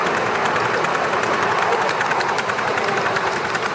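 A 7¼-inch gauge Black 5 miniature steam locomotive running with its train, heard from on board: a steady rush of running noise with many faint, rapid clicks.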